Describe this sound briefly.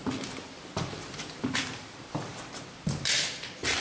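Footsteps of shoes going down grit-strewn concrete stairs and across a landing, a steady run of knocks with scuffs.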